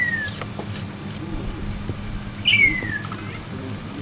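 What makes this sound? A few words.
animal call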